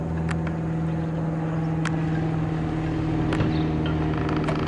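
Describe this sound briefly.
An engine running steadily at one even pitch.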